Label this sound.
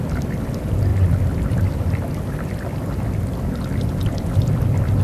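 glacier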